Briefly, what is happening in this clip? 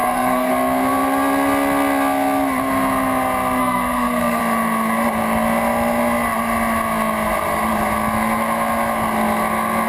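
Honda CBR600RR inline-four engine running at high revs under way, heard from a camera on the bike. The pitch drifts slowly up and down through the bends.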